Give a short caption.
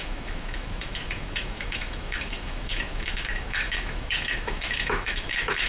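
Small seeds, mustard seeds by the look, spluttering in hot oil in a pan: scattered pops and crackles over a faint sizzle.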